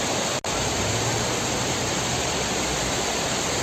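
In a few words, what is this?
stream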